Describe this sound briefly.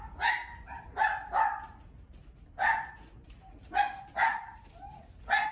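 A dog barking, first in a fast run of sharp barks.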